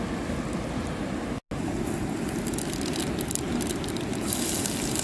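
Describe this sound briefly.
Oil sizzling and frying in an open pressure cooker on a camping gas stove, the first step of cooking dal.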